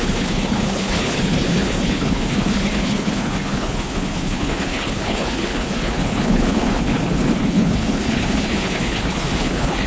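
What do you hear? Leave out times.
Steady low rumbling background noise.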